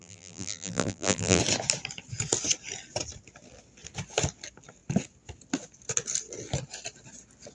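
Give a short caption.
Paper crinkling and rustling in bursts as a handmade paper blind bag and folded paper packets are handled.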